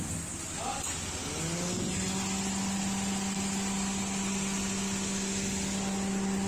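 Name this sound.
motor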